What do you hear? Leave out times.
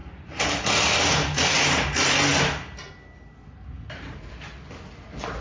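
Cordless drill driving a screw into the wooden greenhouse frame in three short runs, one after another.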